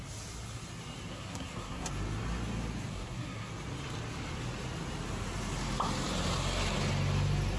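Road traffic: a steady engine rumble, with a vehicle passing close and loudest about seven seconds in. A short sharp click comes just before the swell.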